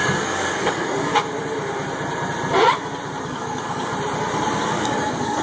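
Forklift engine running steadily while the forks are driven up to a truck bed, with a few short rising squeaks, the loudest about two and a half seconds in.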